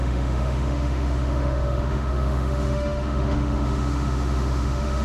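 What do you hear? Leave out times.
Caterpillar 306 mini excavator's diesel engine running steadily at working speed while the bucket digs a trench in clay, heard from the operator's seat. A steady whine sits over the low engine rumble.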